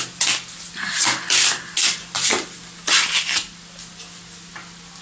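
A deck of Angel Therapy oracle cards being shuffled by hand: a quick run of short papery strokes for about three and a half seconds, then it stops.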